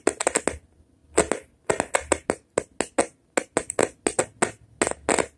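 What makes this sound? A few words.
clicking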